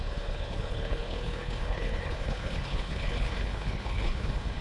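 Sport motorcycle's engine running as the bike is ridden at low speed, its pitch rising gently through the first half and then holding steady.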